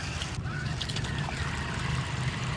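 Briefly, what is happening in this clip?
Small homemade RC paddle-wheel boat under way on open water: its little electric motor runs steadily while the paddle wheels churn and splash the water, with small clicks now and then.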